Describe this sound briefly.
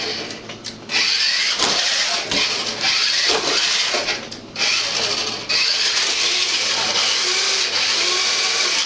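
Small electric motor of a radio-controlled toy car whining.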